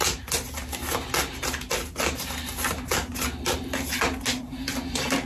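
A deck of tarot cards shuffled by hand: a quick, irregular run of soft card clicks and snaps.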